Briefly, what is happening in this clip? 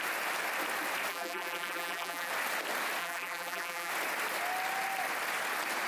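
Steady applause from a large audience and choir clapping together.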